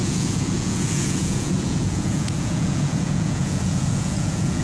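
Heavy rain pouring down on a car, with tyres running through water on a flooded road, heard from inside the car as a steady, deep rush.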